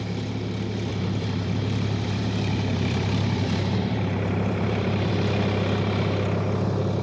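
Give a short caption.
Heavy engine running at a steady speed: a deep, even hum over a broad rumble.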